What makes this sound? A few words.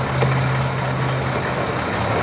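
truck engine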